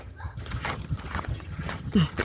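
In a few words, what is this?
footsteps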